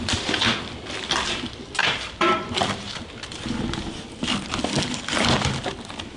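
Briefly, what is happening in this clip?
Footsteps crunching irregularly over debris and rubble.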